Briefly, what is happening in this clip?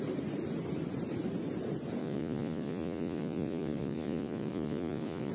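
Muddy flash-flood torrent rushing down a street, a loud steady roar of fast water.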